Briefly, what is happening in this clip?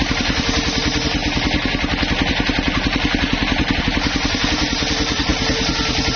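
Homemade engine-driven circular saw bench ripping wooden planks: the engine runs steadily with a fast, even pulse, and the blade's cutting noise rises and falls as the boards pass through.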